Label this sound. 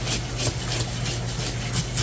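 fish scaler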